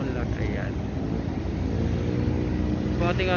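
Steady low rumble of motor traffic, with a vehicle engine audible through the middle. Bits of a man's voice come in near the start and near the end.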